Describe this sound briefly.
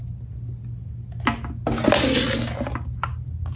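Plastic cup scooping and scraping thick Ajax cleanser paste against a metal tub.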